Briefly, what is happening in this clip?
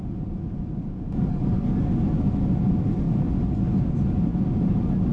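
Steady cabin drone of a Boeing 777-300ER in cruise: engine and airflow noise from its GE90-115B engines, with a faint steady hum.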